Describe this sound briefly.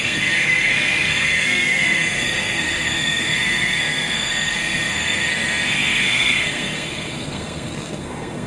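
Battery-powered miniature 3D-printed centrifugal compressor running, its small electric motor and impeller making a high whine of several close tones.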